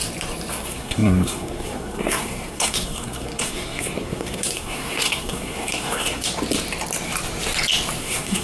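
Close-up mouth sounds of people chewing food: soft, irregular wet clicks and smacks, with a short hummed "mmm" about a second in.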